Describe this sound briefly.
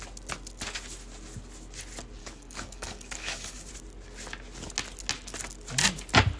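A deck of tarot cards being shuffled by hand: a steady run of quick card flicks and clicks.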